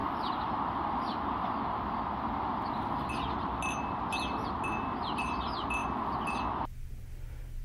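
Outdoor ambience: birds chirping over a steady hiss. From about two and a half seconds in, a bright ringing tone like a small chime repeats evenly about twice a second. Near the end the sound cuts abruptly to quiet room tone.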